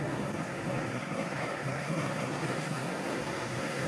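Steady outdoor street and crowd noise: an even rushing hiss with a faint hum underneath and no single distinct event.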